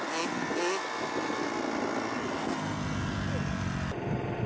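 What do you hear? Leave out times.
Two-stroke dirt bike engine under throttle through a wheelie.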